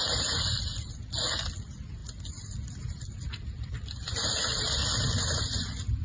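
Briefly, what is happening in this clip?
Dry rustling in a few bursts.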